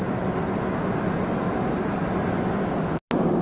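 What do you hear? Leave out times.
Steady road and engine noise inside a car cabin while driving on an expressway.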